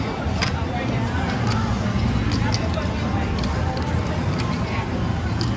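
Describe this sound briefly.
Casino floor ambience: a steady hum with background chatter, and a few sharp clicks of cards and chips being handled on the table.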